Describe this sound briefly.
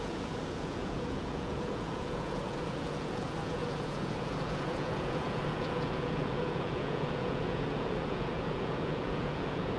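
Automatic tunnel car wash running around the car, heard from inside the cabin: a steady rush of water spray and washing machinery on the body, with a faint hum, slowly growing louder.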